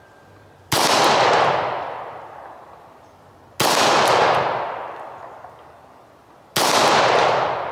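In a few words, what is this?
pistol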